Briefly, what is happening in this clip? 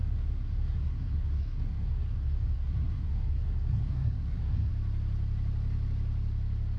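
A narrowboat's diesel engine running at a steady speed, low and even.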